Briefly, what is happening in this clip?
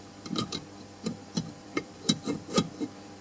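Irregular light metal clicks and taps, about nine of them.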